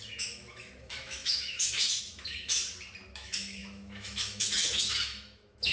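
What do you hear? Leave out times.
Budgerigars chattering in a dense, rapid run of chirps and scratchy notes.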